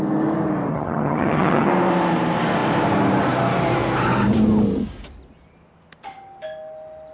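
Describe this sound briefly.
Acura NSX V6 engine revving as the car drives up.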